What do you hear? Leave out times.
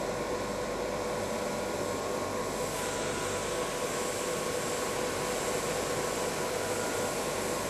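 Bag filling-and-stitching packing machine running with a steady mechanical drone and hum.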